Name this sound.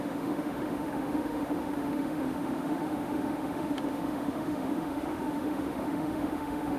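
equipment hum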